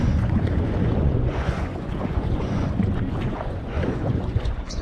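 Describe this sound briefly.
Choppy sea water sloshing and splashing around a bodyboard, heard from right at the water surface, with several surges of splashing and a rumble of wind on the microphone.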